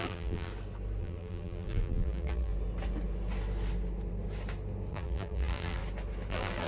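Fishing boat's engine running with a steady low drone. A few short harsh, noisy bursts come over it, one near the start and two near the end.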